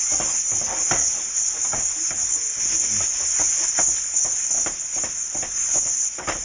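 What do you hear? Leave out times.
Coarse salt being scrubbed around the inside of a hot wok with a wad of paper towel: an uneven, gritty scraping of many quick strokes, over a steady high hiss from the gas burner on high. The salt scrub is lifting old carbon out of the wok's pores.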